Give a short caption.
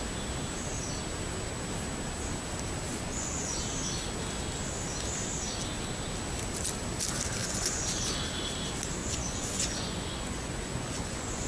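Scattered bird calls over the steady hiss of a trail camera's microphone, with a faint steady high whine.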